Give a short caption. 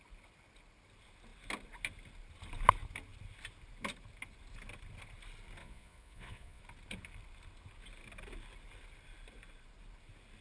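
Water rushing and washing along the hull of a small sailing dinghy under way, with wind on the microphone.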